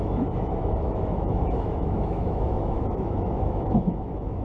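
Steady low rumble of a moving train heard from inside the carriage.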